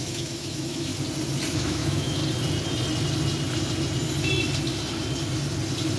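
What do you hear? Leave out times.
Steady sizzle of pabda fish frying in hot mustard oil in a kadai.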